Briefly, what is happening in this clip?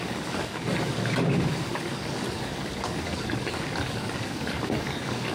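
Chicken pieces simmering in liquid in a wok, a steady bubbling. A spatula stirring them knocks against the pan a few times.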